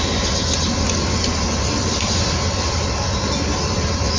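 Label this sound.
hum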